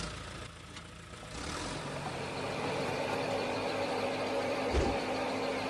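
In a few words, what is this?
motor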